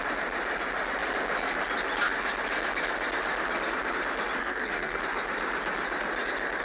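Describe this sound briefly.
Sexton self-propelled gun on the move, heard from on board: its Continental R-975 radial engine running and its tracks squealing, a loud, steady din.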